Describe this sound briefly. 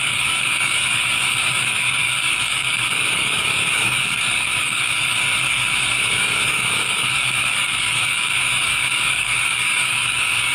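Sikorsky HH-60 Pave Hawk helicopter in flight: its twin turboshaft engines and rotor make a loud, steady noise mixed with wind rush on a camera mounted outside the airframe, with a thin, steady whine throughout.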